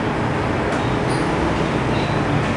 Small alley, Traffic Sound, There came the sound of small factories
Sony Hi-MD MZ-RH1 +Sony ECM-MS907